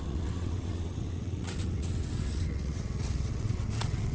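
A steady low mechanical hum, like an engine or motor running, with a few faint clicks.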